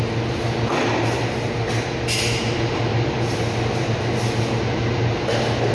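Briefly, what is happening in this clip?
Steady mechanical hum of a cold room's ceiling-mounted refrigeration unit.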